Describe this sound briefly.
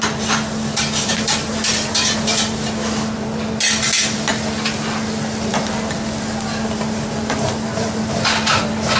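Metal teppanyaki spatulas striking the steel griddle while chopping garlic.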